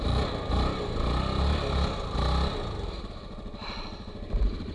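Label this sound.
ATV engine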